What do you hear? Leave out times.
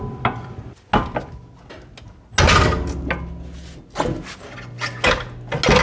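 Steel pry bar levering the rear torsion tube assembly of a Porsche 924S loose from its snug front bushings: a series of sharp metal clanks and knocks.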